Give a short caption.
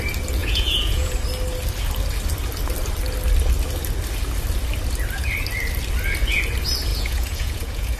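Waterfall rushing steadily.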